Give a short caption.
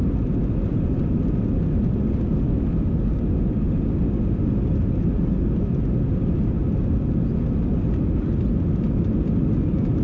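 Airbus A320 takeoff roll heard from inside the cabin: the jet engines at takeoff thrust and the wheels on the runway make a loud, steady deep rumble, with a faint high engine whine above it.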